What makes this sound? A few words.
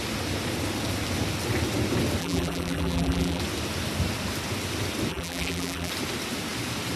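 thunderstorm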